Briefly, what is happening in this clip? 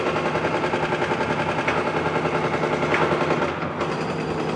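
A V/Line VLocity diesel railcar running, a steady multi-toned engine drone.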